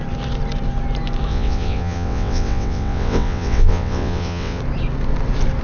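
Hands working sticky butyl tape around a stanchion base on a fibreglass deck: scattered small clicks and taps. One short low thump about three and a half seconds in, over a faint steady hum.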